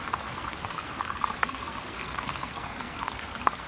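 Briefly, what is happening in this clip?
Shallow stream water trickling over flat rock slabs, a steady babble with a few small ticks.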